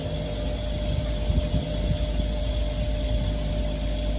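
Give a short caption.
Fuel dispenser pumping petrol through the nozzle into a car's tank: a steady motor hum with a constant tone.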